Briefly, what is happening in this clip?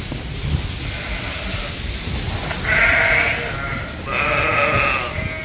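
Dorset lambs and sheep bleating.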